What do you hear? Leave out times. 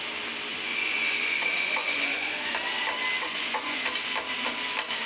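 Stick (SMAW) arc welding: a steady crackling hiss, with a few sharp metallic clicks.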